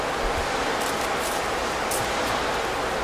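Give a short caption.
Bodies hitting a wrestling mat in breakfalls as a partner is thrown again and again: several sharp slaps and thuds spread through, over steady room noise and low voices.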